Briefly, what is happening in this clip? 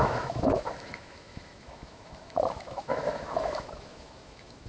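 Muffled underwater water noise and gurgling from a camera housing moving through the water.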